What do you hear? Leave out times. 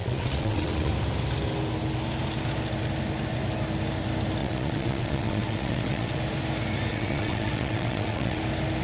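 Steady diesel engine rumble from a Kubota compact track loader working among wrecked derby cars, mixed with other engines idling, with a brief louder surge late on.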